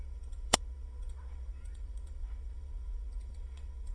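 A single sharp computer-mouse click about three-quarters of a second in, over a steady low electrical hum.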